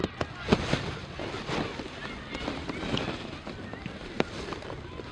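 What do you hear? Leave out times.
Outdoor football-pitch ambience: women players calling out and distant voices across the field, with scattered sharp clicks and knocks.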